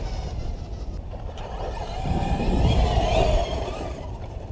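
Brushless electric motor of a 6S-powered RC monster truck whining under throttle, its pitch rising and falling, loudest from about two to three and a half seconds in, over a steady low rumble.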